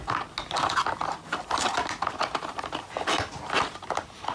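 Irregular plastic clicks and rattles of hands working the clear plastic lids of a toy-car carry case, with the small toy cars inside shifting.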